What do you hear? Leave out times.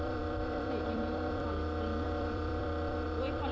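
Steady electrical mains hum with many overtones on the recording.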